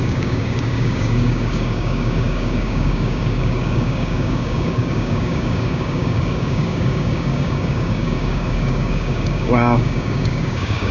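Steady low engine and road rumble of a car driving slowly, heard from inside the cabin. A short vocal sound comes about nine and a half seconds in.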